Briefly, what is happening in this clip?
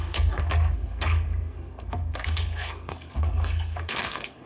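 Black cardstock being cut on a sliding-blade paper trimmer: a run of clicks and scraping swishes as the sheet is set against the rail, the arm is lowered and the cutting head is drawn along its track, with dull knocks on the tabletop.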